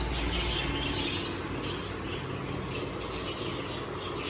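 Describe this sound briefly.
Birds chirping in the background, many short irregular chirps, over a steady low hum.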